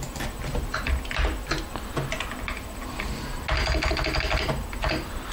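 Typing on a computer keyboard: irregular key clicks as a web address is entered, with a quicker run of keystrokes about three and a half seconds in.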